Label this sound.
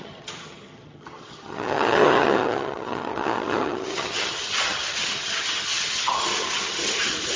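scrubbing brush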